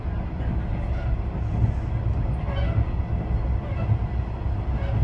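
Running noise heard inside a moving KiHa 110 series diesel railcar: a steady low rumble from the train under way.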